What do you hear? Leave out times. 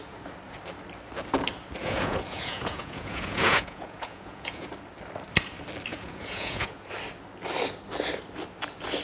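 Close-up chewing and crunching of a mouthful of rice with pork and dry bamboo shoot, in irregular bites and smacks.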